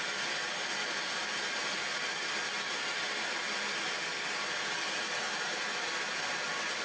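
Handheld gas torch burning with a steady hiss while heating a half-inch copper tubing joint for soldering.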